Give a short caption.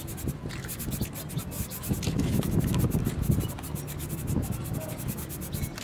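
Aerosol spray can hissing as it sprays grey paint onto the cast-iron vise parts, in passes.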